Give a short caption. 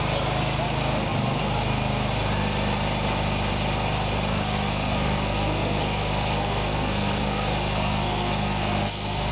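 LP-gas engine of a hydraulic mold change cart running steadily as the cart drives.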